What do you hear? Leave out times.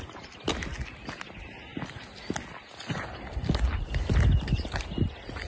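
Footsteps of someone walking over fresh snow, an uneven series of soft steps, with low thumps on the microphone.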